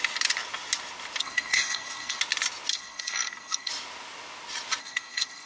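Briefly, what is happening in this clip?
Rubber loom bands being stretched and slipped onto the pegs of a plastic loom: scattered small clicks, taps and rustles of rubber on plastic.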